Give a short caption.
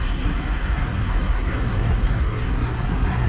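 CRRC Zhuzhou light rail vehicle running past on test.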